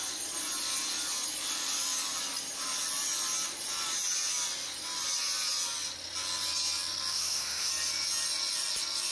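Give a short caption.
Blacksmith's forge work on a bolo blade: repeated metal strokes over a steady hum.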